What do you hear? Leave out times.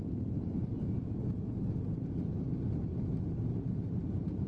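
Steady low rumble inside an Airbus airliner's cabin as it rolls along the ground, with the jet engines running and the wheels on the pavement. The noise sits mostly in the low range and holds even, with no spool-up.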